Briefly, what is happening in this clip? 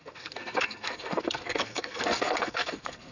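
Irregular clicks, clinks and light knocks of metal tools and bolts being handled while parts are unbolted in a car's engine bay.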